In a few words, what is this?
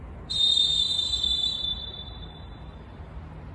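referee whistle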